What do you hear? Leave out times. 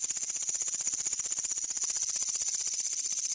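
Katydid stridulating: a loud, continuous high-pitched buzz.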